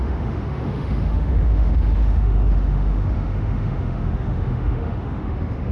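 Street traffic noise: a steady wash of road sound with a deep rumble that swells about a half to two and a half seconds in.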